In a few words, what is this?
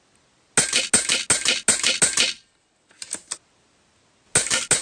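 clicks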